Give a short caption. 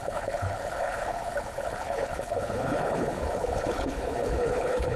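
Pool water heard underwater as a freestyle swimmer passes close: muffled churning and bubbling from the strokes and kick.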